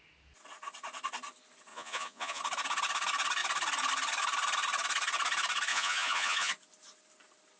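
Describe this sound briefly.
Kitchen knife sawing through the cardboard wall of a Pringles can: a rasping scrape of rapid back-and-forth strokes in two long runs.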